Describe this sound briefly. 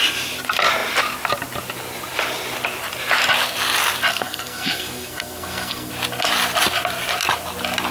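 Scattered sharp clicks, creaks and scrapes as steel trellis wire is levered tight with a 2x4 board against a wooden post, the wire and wood rubbing and shifting under the strain.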